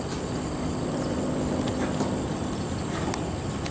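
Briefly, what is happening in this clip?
Steady high-pitched chirring of crickets, with scattered faint clicks and soft thuds from a horse's hooves trotting on sand footing.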